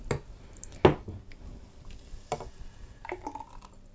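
Thick smoothie pouring from a plastic blender jug into a glass, heard as a few separate glugs and knocks of jug on glass, the loudest about a second in.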